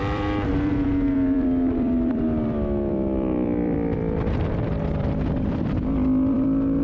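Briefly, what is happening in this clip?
Inline-four sport bike engine heard onboard at track speed, its revs climbing on the straights and falling back into the corners several times.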